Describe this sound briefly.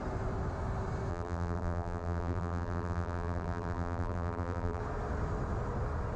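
Riding an electric bike at speed: wind rushing over the camera's microphone and tyre noise on the road, with a faint motor whine that slowly drifts in pitch.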